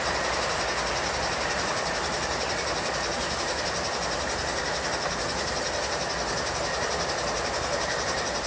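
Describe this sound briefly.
Norfolk Southern GE diesel freight locomotive running while the train stands, a steady low rumble.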